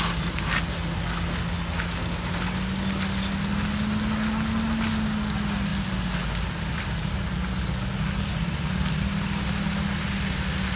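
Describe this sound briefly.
1918 Mack truck's engine running steadily as the truck pulls slowly away.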